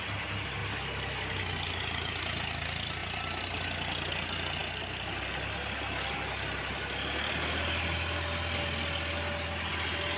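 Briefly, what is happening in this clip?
New Holland tractor's diesel engine running steadily at low revs under load, towing two trailers heavily loaded with sugar cane.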